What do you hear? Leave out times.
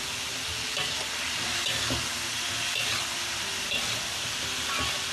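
Long beans sizzling as they stir-fry in a metal wok.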